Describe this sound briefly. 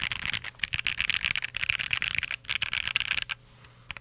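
Fast typing on an OwLab Voice65 mechanical keyboard with lubed C³ Tangerine V2 linear switches, a polycarbonate plate and PBT keycaps.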